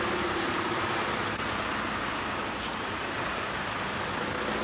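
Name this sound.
traffic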